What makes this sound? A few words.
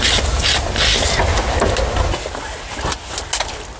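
handling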